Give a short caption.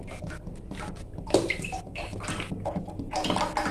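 Cooking oil poured from a bottle into a wok, glugging and splashing unevenly.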